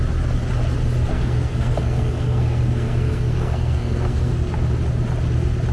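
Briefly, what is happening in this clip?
Steady low rumble, with a few faint ticks scattered through it.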